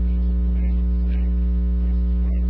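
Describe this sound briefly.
Steady electrical mains hum, a low drone with a stack of overtones.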